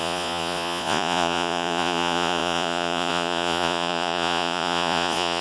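Rushing water of a rocky river's rapids, a steady noise that gets louder about half a second in and briefly cuts out near the end.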